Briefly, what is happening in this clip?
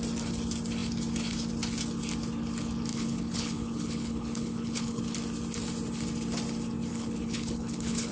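Light clicking and metallic rustling of an Atmos 528 clock's steel mainspring as gloved fingers work grease along its coils, the coils ticking against each other.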